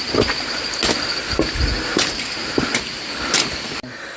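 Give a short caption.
Footsteps through forest undergrowth, twigs snapping and leaves crunching in a walking rhythm, with a steady high insect trill behind.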